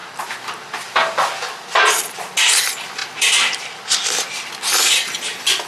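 Chopsticks and a wooden spoon knocking and scraping against a glazed ceramic bowl: a run of irregular knocks, loudest from about one and a half seconds in, over a steady low room hum.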